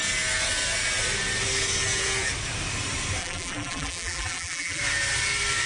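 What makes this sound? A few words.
ratchet wrench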